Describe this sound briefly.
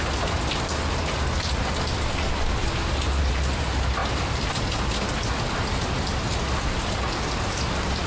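Steady rain falling.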